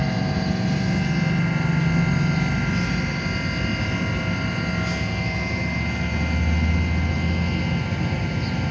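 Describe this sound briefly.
Steady mechanical drone with several high, even whining tones held throughout, from a running motor or engine.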